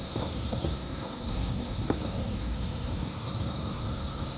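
Chorus of periodical cicadas (Brood X), a steady high-pitched drone with no breaks. A couple of faint taps, one near the start and one about two seconds in.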